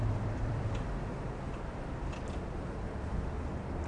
Poznan, Kraszewskiego, old zoo - magpie
a magpie sitting on a top of a wall and tapping its beak on a metal encasing on the top of the wall. Looked like it was trying to crack something on the hard surface. (roland r-07)
Poznań, Poland, 14 May